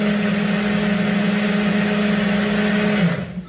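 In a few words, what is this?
blender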